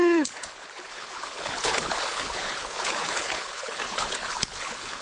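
Creek water rushing steadily through a gap torn in a beaver dam, with a few short sharp sounds scattered through. A man's voice gives a brief call, falling in pitch, at the very start.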